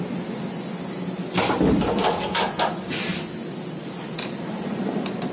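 CNC milling machine's spindle and tool changer handling a tool holder: a loud clunk with a short rush of air about a second in, then several lighter mechanical clicks and knocks over a steady machine hum.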